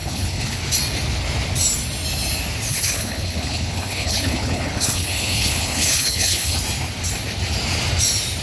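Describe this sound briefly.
Double-stack intermodal freight train's container well cars rolling past: a steady low rumble of steel wheels on rail, with frequent short high-pitched wheel squeals and clanks.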